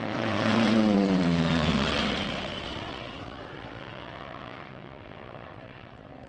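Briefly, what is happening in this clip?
Republic P-47D Thunderbolt's 18-cylinder Pratt & Whitney R-2800 radial engine and propeller in a low, fast flyby.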